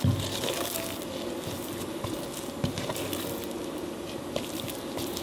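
Sticky bread dough being worked by hand in a glass bowl as butter is mixed in. Two sharp knocks of the spatula against the glass in the first half-second, then soft squishing, scraping and small clicks as the dough is lifted and stretched.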